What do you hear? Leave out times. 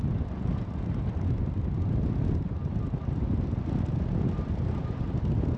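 1983 Volkswagen Kombi van driving over a rough gravel road: a loud, uneven rumble.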